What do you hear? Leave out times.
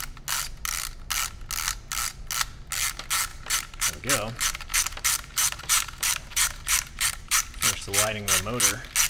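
Clockwork spring motor of a Canon Dial 35 half-frame camera being wound by twisting its base grip.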